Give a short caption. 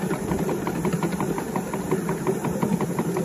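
5-inch gauge live-steam model of an LNER B1 locomotive running, a fast even chuffing from its exhaust mixed with the rumble of wheels on the rails, heard close up from the driving position behind the cab.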